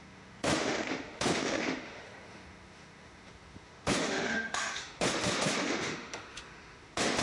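Glock 35 pistol in .40 S&W firing, each shot a sharp crack with a short ringing tail. Two shots come about half a second in, a quick string of several shots follows past the middle, and one more comes near the end.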